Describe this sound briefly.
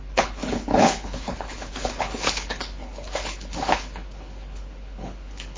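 Irregular rustling, clicks and knocks from handling the sneakers and their packaging during unboxing, over a low steady hum.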